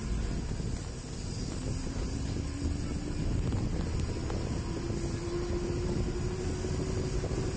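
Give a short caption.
A vehicle driving along, its engine and road noise running steadily, with wind buffeting the microphone.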